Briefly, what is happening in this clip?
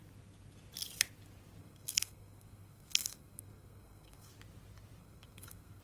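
Horsfield's tortoise biting and tearing crisp lettuce leaves.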